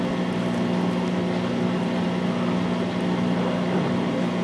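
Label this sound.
washing machine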